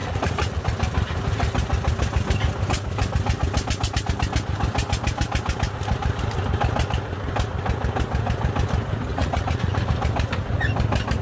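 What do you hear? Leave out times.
Công nông farm truck's single-cylinder diesel engine running steadily under a load of broken bricks and soil, with a rapid, even firing beat.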